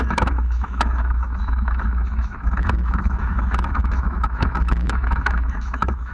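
Mountain bike riding fast over rough, rooty dirt singletrack: a steady rumble of wind and tyres, with frequent sharp rattles and knocks as the bike goes over bumps.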